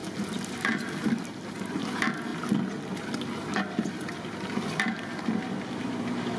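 Green masala paste sizzling in hot oil in a large metal pot, stirred with a long iron ladle that scrapes and knocks against the pot about once every second or so.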